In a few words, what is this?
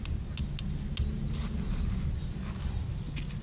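candy wrapper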